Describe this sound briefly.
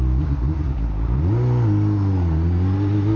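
Honda Hornet's inline-four engine heard from the rider's seat, its pitch falling and rising with throttle and gear changes.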